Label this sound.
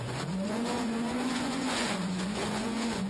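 rally car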